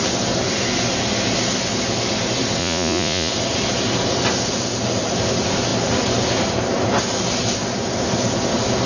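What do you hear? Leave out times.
Stuffed Angus beef patties searing in clarified butter in a pan, sizzling steadily over a constant hum.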